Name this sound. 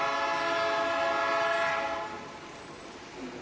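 train horn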